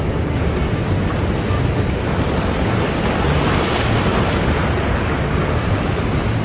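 Wind blowing over the microphone: a steady rushing noise with an uneven low rumble, swelling in a stronger gust around the middle.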